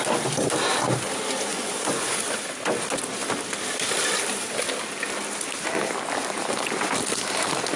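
Footsteps pushing through brushy forest undergrowth, with irregular sharp snaps of twigs and sticks underfoot over a steady hiss.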